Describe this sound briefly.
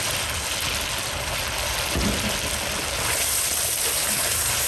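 Sugary barbecue sauce sizzling and bubbling in a wok over a wood fire while it is stirred with a wooden spoon.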